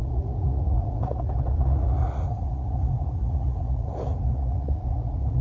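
Low, steady rumble of a freight train, heard from indoors through a closed window. Two brief soft hissing sounds come about two and four seconds in.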